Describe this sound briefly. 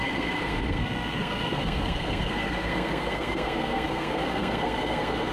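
Scooter engine running at a steady cruise with wind rushing over the microphone, a thin steady high tone sounding through most of it.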